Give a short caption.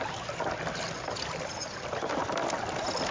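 A small spotted bass splashing at the water's surface as it is reeled in beside a kayak, with scattered sharp clicks and knocks from the reel and hull.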